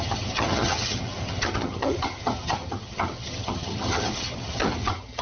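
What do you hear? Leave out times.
Rice and egg frying in a nonstick frying pan over a gas flame, sizzling steadily as a wooden spatula stirs and scrapes through them, with many sharp taps of the spatula against the pan.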